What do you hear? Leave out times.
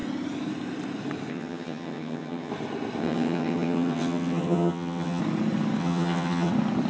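Quadcopter drone's propellers buzzing steadily as it hovers, the pitch wavering slightly, with wind noise on the microphone.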